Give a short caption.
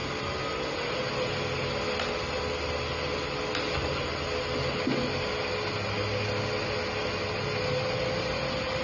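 Radio-controlled 1/14 scale Iveco 4x4 dump truck running while standing still: a steady mechanical hum and hiss with a wavering tone, broken by a few light clicks.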